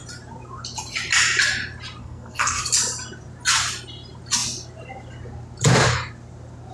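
Butcher's knife cutting through beef on a hanging piece of carcass: a series of short swishing, tearing strokes about a second apart, then a heavier thud about five and a half seconds in.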